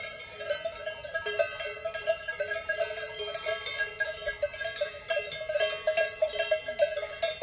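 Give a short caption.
Many Swiss cowbells on grazing cattle, clanking without a break. Overlapping bell tones at several pitches jangle irregularly as the animals move.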